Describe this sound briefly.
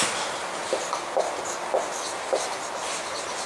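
Marker pen writing on a whiteboard: a string of short squeaks and scrapes of the tip as letters are formed.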